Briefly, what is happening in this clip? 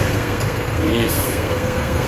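A bus's diesel engine running steadily as the bus drives slowly straight ahead, heard from inside the cab as a low, even rumble with a steady hum.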